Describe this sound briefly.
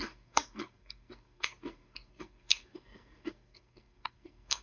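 Close-up chewing of a crisp snack.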